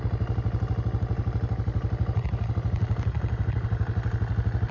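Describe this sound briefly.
Yamaha XT 600's single-cylinder four-stroke engine running steadily at an even pitch, with a fast pulsing beat.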